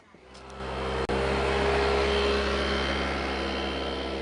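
Keeway Hurricane two-stroke 50cc scooter engine running under way as the scooter rides off. Its steady buzz is loudest a second or so after it comes in and then slowly fades with distance. This is a test ride after a carburettor adjustment; by the rider's word the engine runs but not yet ideally.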